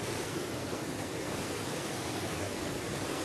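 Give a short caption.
Small waterfall pouring over boulders into a rock pool close by: a steady, even rush of falling water.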